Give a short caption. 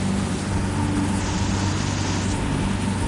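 A rigid inflatable boat's outboard motor runs steadily at cruising speed, a constant low hum under a steady rush of water and wind noise.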